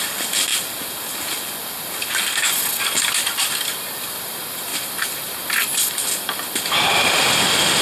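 Footsteps crunching through dry leaf litter and fallen twigs, a scatter of crackles and cracks of snapping dead wood. About six and a half seconds in, this gives way abruptly to a steady rushing background noise.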